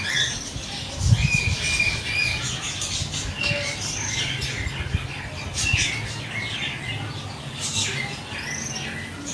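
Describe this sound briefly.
Small songbirds chirping and singing over and over, in short quick notes with a few held whistled notes.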